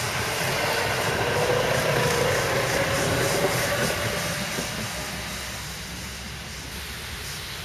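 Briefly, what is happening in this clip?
Budapest Tatra T5C5 trams running on the rails. First a tram approaches with a hiss and rapid clicking.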